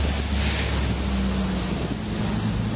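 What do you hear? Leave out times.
4x4 engines running under load and revving as the vehicles plough through deep floodwater.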